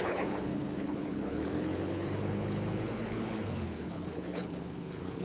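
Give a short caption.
Propane-fuelled Caterpillar forklift's engine running as the truck drives and manoeuvres, its pitch rising and falling with the throttle.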